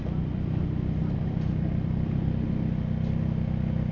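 Mercedes-AMG CLA's turbocharged four-cylinder engine and exhaust running steadily at low revs as the car drives slowly away.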